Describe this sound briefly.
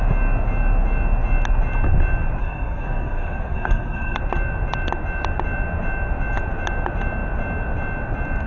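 Railroad crossing warning bell ringing continuously as a steady high two-tone ring, with the gates down.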